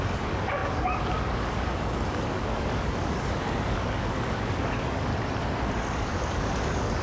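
Steady outdoor city background noise, mostly low rumble, with a short high-pitched call about half a second in.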